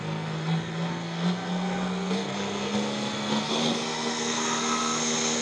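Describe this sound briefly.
Turbocharged diesel engines of Super Pro class pulling tractors.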